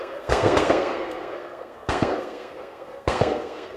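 Gunfire from soldiers on a military training ground: four shots, the first two close together, then two more about a second apart. Each ends in a long echoing tail.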